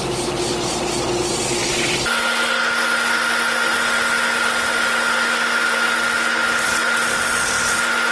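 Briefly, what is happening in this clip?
Wood lathe spinning a sugar maple bowl while a gouge cuts the inside, a steady hiss of shaving over the lathe's hum.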